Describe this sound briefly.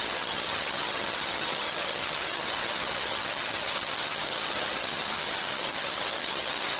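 Small turbojet engine with a see-through combustion casing running at high throttle.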